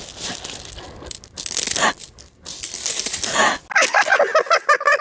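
Small pebbles crunching and clattering on a gravel ground as hands scoop up and toss stones in a game of gonggi. A voice comes in near the end.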